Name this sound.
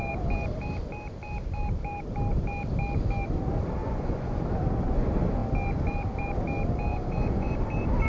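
variometer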